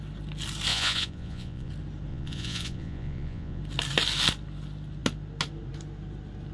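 Coconut husk being pried and torn off with a machete: a few short tearing rasps of fibre, then two sharp knocks of the blade a little past halfway, over a steady low hum.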